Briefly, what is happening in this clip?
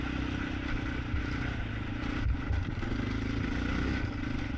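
Yamaha Raptor 250 ATV's single-cylinder four-stroke engine running under load, its pitch rising and falling as the throttle is worked, with scattered knocks and thumps from the machine riding over rough ground.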